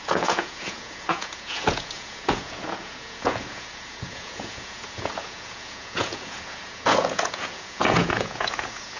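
Footsteps crunching over broken drywall, wood scraps and loose debris on a ruined floor: irregular crackles and snaps, the loudest cluster about three quarters of the way through.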